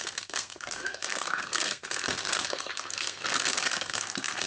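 Plastic snack packet of Regent golden sweet corn crinkling as it is handled, a dense, irregular crackle.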